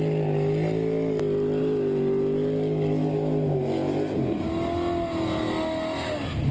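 Fox-body Ford Mustang drag car doing a burnout: the engine revs up and holds steady at high rpm for about four seconds, drops briefly, then holds again at a higher pitch. Near the end a louder, rougher low rumble takes over.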